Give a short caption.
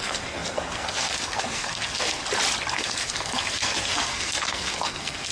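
A German Shepherd wading through a shallow creek, its legs splashing and sloshing the water in an uneven patter, with a couple of short lulls.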